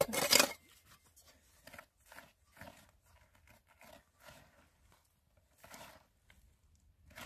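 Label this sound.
rock scraping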